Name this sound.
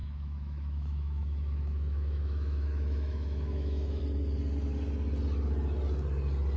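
bulldozer engine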